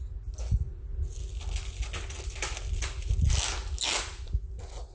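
Bubble-wrap sleeve crinkling and crackling as a hand handles it and peels a round sticker off it. The two loudest crackles come about three and a half seconds in.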